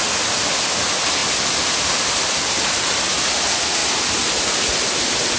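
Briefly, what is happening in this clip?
Steady hiss of a thin waterfall pouring off a rock ledge and splashing onto rocks below.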